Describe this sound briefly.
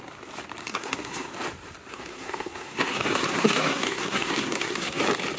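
Plastic bag of garden soil crinkling as it is handled and shaken, with the soil pouring out of it onto a seed tray.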